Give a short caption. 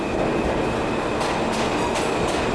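New York City subway M train cars rolling along a station platform. The wheels click over rail joints in quick pairs and fours, over a steady rumble and a thin, steady high squeal.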